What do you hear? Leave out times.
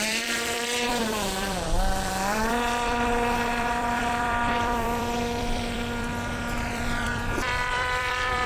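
Radio-controlled model airplane's motor and propeller running with a steady buzzing drone.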